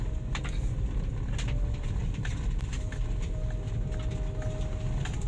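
A vehicle under way: a steady low rumble with scattered sharp knocks and rattles.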